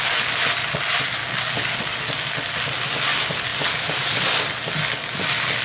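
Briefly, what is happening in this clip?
Cooked basmati rice being stirred and tossed in a hot metal kadai with ghee and cumin, with a steady sizzle and scraping of the spatula.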